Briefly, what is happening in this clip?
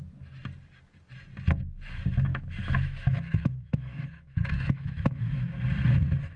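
Small wooden sailing longboat under way: wind buffeting the microphone and water rushing and splashing along the hull, with scattered knocks and clicks from the boat and its gear.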